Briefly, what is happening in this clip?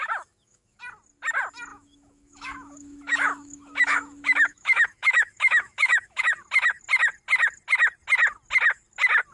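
Female grey francolin calling.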